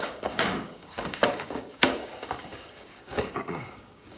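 Cardboard box being closed and moved around by hand: a string of soft knocks and rustles, with a sharper knock near the end.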